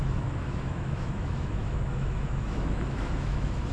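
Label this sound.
traffic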